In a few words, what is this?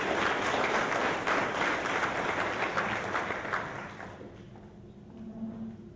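applause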